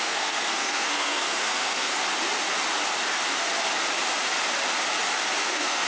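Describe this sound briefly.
Waterfall pouring through a hole in a rock overhang and splashing into a pool below: a steady rush of falling water.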